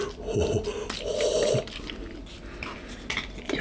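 Juice sloshing in a plastic bottle as it is shaken in short bouts, with a couple of knocks. Near the end there is a single click as the bottle's screw cap is twisted open.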